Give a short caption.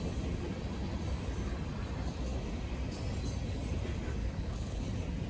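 Union Pacific freight train of empty grain hopper cars rolling past at close range: a loud, steady rumble of wheels on the rails.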